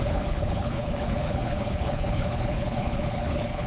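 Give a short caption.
Water pouring over a river dam's concrete spillway, a loud, unbroken rush, with a steady machine hum held at one pitch throughout.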